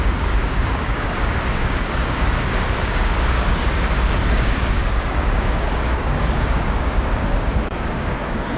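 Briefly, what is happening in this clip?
Steady city road traffic.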